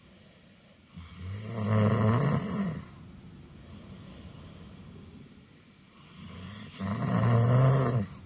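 A sleeping dog snoring: two long, loud snores about five seconds apart, each lasting about two seconds.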